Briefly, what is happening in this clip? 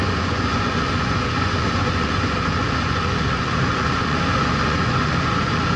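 Street stock race car's engine idling steadily, heard from inside the caged cabin.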